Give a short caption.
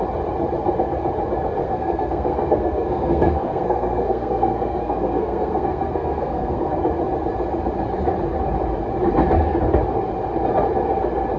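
Chu-Kuang express passenger carriage running along the line, heard from inside the rear car: a steady rumble of wheels on rail with a constant running hum, broken by a few sharp knocks.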